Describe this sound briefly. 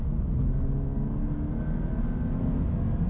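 Subaru BRZ's flat-four boxer engine heard from inside the cabin, repeatedly revving up and easing off as the car accelerates out of bends and lifts for the next, over steady road and tyre rumble.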